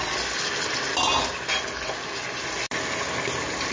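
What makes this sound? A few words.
frying peas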